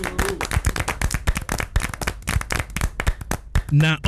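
A rapid, uneven run of sharp claps or knocks, several a second.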